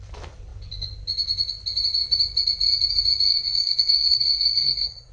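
A guinea pig chirping: one high, steady trill starting about half a second in and lasting about four seconds. A short rustle comes just before it.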